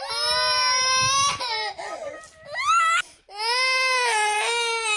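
High-pitched crying: a long wail of about a second and a half, a short cry, then another long wail.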